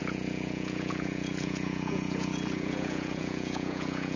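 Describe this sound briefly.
Small gasoline engine of a 2-inch suction gold dredge running steadily at a constant speed, with a few faint clicks over it.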